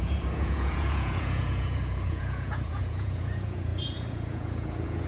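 Road traffic: a motor vehicle's low engine rumble, strongest for the first four seconds, then easing off.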